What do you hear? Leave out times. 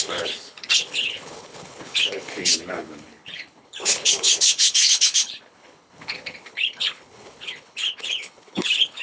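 Budgerigars chirping in short high calls.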